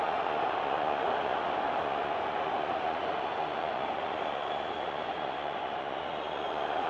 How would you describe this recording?
Stade Vélodrome - Marseille, Demi finale Euro 2016 - France/Allemagne, Prise de son et ambiance à l'extérieure du stade.